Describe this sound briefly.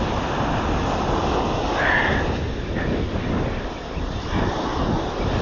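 Surf breaking and washing up the sand.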